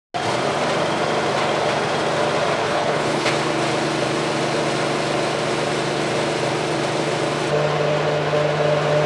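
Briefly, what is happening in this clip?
Small pellet mill running steadily with a low machine hum while oily sawdust is fed in slowly and pressed into pellets through the die.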